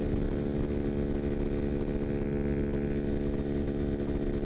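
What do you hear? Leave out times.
Freedom Fighter 200 EFI motorcycle's engine and open exhaust, its factory silencer baffle removed, running steadily in sixth gear at highway cruising speed. The pitch and loudness hold level throughout, with no shifting or revving.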